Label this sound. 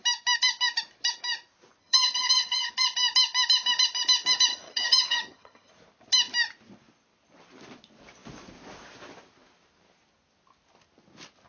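squeaky toy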